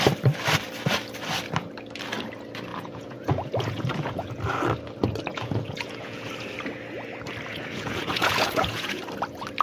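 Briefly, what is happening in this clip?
Water splashing and trickling as a rubber bucket fish trap is handled over the side of a wooden canoe.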